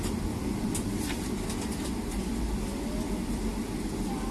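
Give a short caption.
Boeing 757-200 cabin noise during a slow taxi, the engines running at idle.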